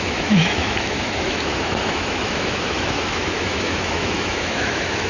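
Steady hiss of rain falling on a wet stone path and the vegetation beside it, with a couple of faint clicks.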